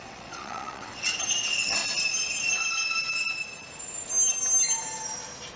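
Okayama Electric Tramway streetcar's steel wheels squealing on the rails as it rolls along the track. It is a high, shrill squeal of several pitches that sets in a little under one and a half seconds in and dies away about five seconds in, over a steady street background.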